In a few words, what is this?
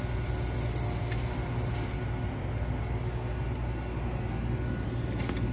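car wash machinery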